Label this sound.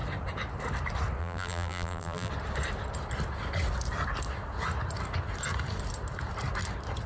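dog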